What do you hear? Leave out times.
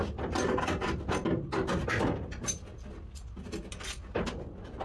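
Rapid-fire hammering on the rusty sheet-steel rear fender of a 1953 Chevy truck, in two bursts.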